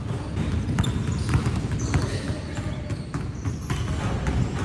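Basketball bouncing on a hardwood gym floor in a series of sharp knocks as it is dribbled and shot, with sneakers squeaking briefly a few times, over a steady low rumble of the hall.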